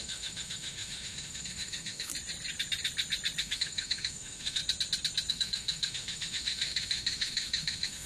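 Night insects calling: a rapid, high pulsing chirr, about eight pulses a second, that comes in trains of a few seconds, over a steady high whine.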